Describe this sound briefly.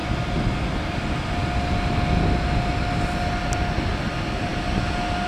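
Siemens EuroSprinter electric locomotive (PKP Intercity EU44 Husarz) drawing a passenger train slowly into a station, with rumbling running noise and a steady high whine.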